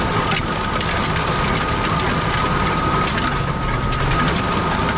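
Tractor running steadily under load, heard from inside the cab as it pulls a disc harrow through stubble at about 15 km/h. A constant high whine sits over the engine and the rumble of the harrow working the soil.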